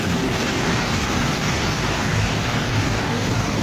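Small decorative fountain jets splashing steadily into a stone basin.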